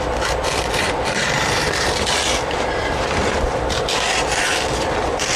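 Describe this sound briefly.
Sheets of paper being handled and slid across a work table.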